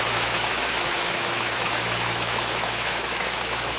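A large indoor crowd applauding steadily, easing off slightly near the end.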